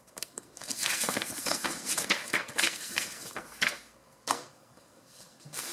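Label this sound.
paper packaging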